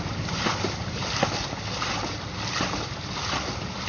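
Water splashing over and over, in strokes a little under a second apart, over a steady rushing noise.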